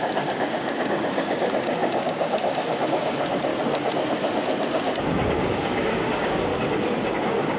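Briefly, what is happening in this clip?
Sound-equipped model steam locomotive.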